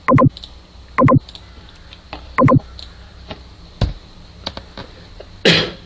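Five loud, irregular clicks from operating the computer close to the microphone, the loudest near the end, while switching windows and changing slides.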